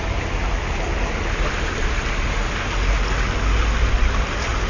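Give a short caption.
Steady hiss of water running in a shallow stream.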